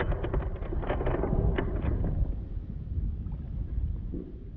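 Wind buffeting the microphone with a heavy low rumble, over a quick run of sharp clicks and knocks in the first two seconds. The rumble eases off toward the end.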